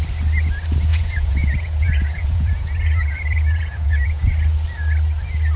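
Wind buffeting the phone's microphone as a steady, pulsing low rumble, with many short, high bird chirps scattered through it. A few brief knocks near the start sound like plant leaves brushing the phone.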